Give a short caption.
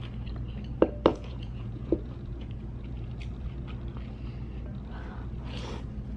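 Close-up eating sounds: noodles being slurped and chewed, with a few sharp clicks of chopsticks and dishes.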